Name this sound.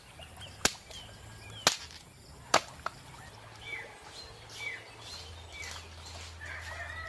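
forest ambience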